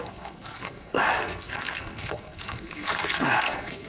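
Feet wading through shallow seawater, with splashing steps; the biggest splashes come about a second in and about three and a half seconds in.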